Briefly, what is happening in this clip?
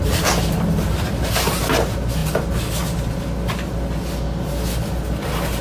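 Cardboard shipping box being handled and its tape cut with scissors: scattered short scrapes, taps and rustles, over a steady low hum.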